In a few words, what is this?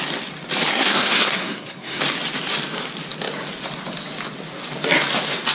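tissue paper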